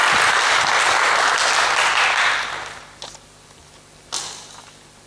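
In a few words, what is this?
applause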